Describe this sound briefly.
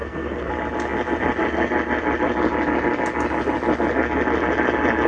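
Tabletop AM radio tuned to 1090 kHz playing through its small speaker.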